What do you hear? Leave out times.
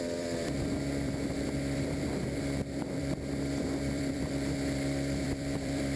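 A small boat's outboard motor running steadily under way, a hum of several held tones over water and wind noise.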